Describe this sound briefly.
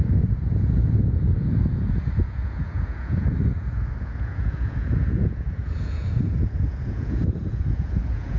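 Wind buffeting the microphone: a low, gusting rumble that rises and falls unevenly.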